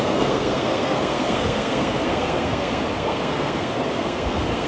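Steady rushing noise of sea surf and strong wind.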